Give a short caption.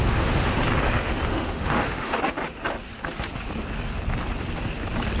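Mountain bike descending a dirt trail: wind buffeting the microphone over the rolling and rattling of tyres and frame.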